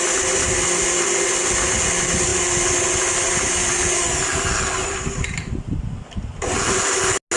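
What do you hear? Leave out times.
Electric countertop blender running at a steady pitch, blending mint leaves with lemon juice, sugar and water into a smooth drink.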